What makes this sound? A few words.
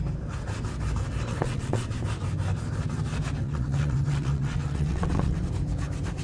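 cloth rubbing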